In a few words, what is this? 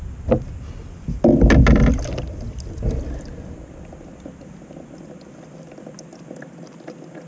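fish handling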